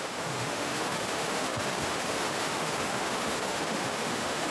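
Muddy flash-flood water rushing across a dirt road, with rain falling: a steady, even rush that grows a little louder over the first second. The runoff is spilling over the road because the drainage is blocked.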